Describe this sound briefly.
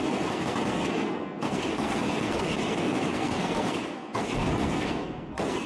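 Volley of rapid, overlapping gunfire from several shooters firing at once.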